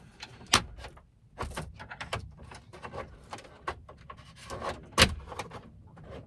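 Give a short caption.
Plastic console trim being pried at with a plastic trim tool and a screwdriver: irregular clicks, scrapes and small knocks as the handbrake switch unit is levered loose, with a few sharper snaps of plastic clips along the way.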